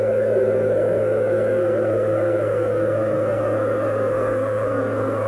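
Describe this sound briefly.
Steady low humming drone with a higher tone that slowly slides down in pitch, fading slightly.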